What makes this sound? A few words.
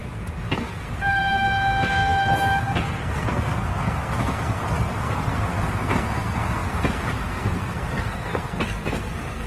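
train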